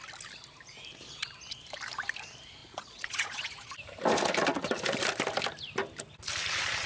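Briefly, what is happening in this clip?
Water splashing and sloshing in a metal basin as a batch of small bata fish is washed by hand.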